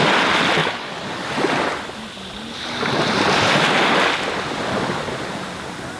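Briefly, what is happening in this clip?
Small waves breaking on a sandy beach.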